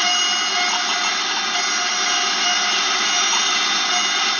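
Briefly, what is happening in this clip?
CNC router spindle milling a slot in a folding-knife handle blank, with a shop vacuum nozzle held near the bit. The result is a steady machine whine made of many high tones that does not change.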